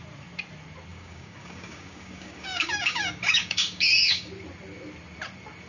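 Birds calling: a quick run of short, falling, high chirps about three seconds in, then one loud high call just after four seconds.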